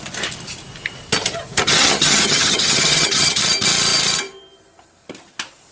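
Ratchet wrench clicking rapidly while tightening a push mower's blade bolt. The clicking starts about one and a half seconds in, after some light metal handling clicks, and stops abruptly a couple of seconds later.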